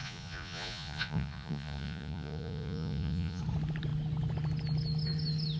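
Bass boat's electric bow trolling motor running: a steady low hum that comes on about one and a half seconds in and cuts off near the end. A few light clicks come before it.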